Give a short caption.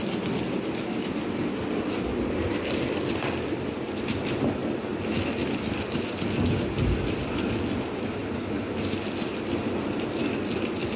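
Kittens' paws and claws scuffling on a tile floor as they play-fight: irregular light scratching and pattering with rustling, no steady rhythm.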